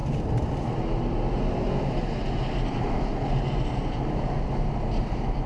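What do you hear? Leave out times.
Mercedes-Benz CLA250 heard from inside the cabin while driving: a steady low rumble of its turbocharged four-cylinder engine and tyres on the road, with no sharp events.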